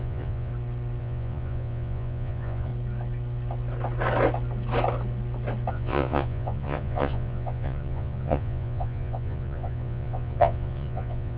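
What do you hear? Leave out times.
Steady low electrical hum, with faint scattered rustles and taps from hands handling long hair.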